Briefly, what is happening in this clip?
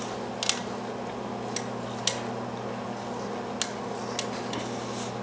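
Steel lock pick clicking and scraping against the pins inside a brass Brinks padlock full of spool pins, during single-pin picking under light tension.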